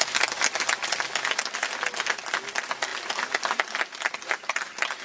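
A crowd applauding: many people clapping at once, easing off a little near the end.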